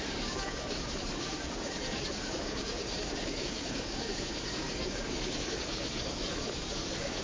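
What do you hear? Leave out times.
Airbrush spraying paint onto a T-shirt.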